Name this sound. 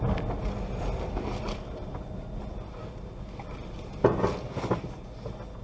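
car interior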